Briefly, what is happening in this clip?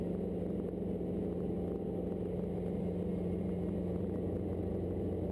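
A Hughes 269 light helicopter in flight: its piston engine and rotor run steadily, holding the same pitch and level.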